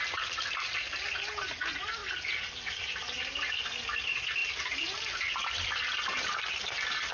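Hot oil sizzling with fine crackling in a disco (plow-disc pan), with jalapeño, onion and garlic frying in it to flavour the oil before the fish go in.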